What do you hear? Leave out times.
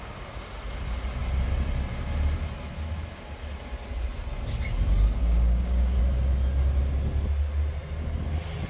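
Diesel double-deck buses running in street traffic, with a low engine rumble that rises and falls.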